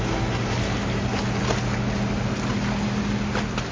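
A boat's engine running steadily at a low hum, with wind and water noise over it. The sound cuts off abruptly at the end.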